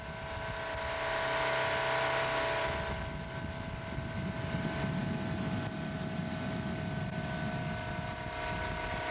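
Tow boat's engine running steadily at speed while pulling a water skier: a steady whine over a low rumbling rush of wind and water.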